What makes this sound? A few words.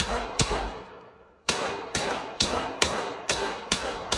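rifle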